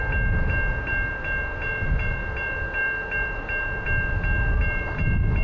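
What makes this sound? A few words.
train bell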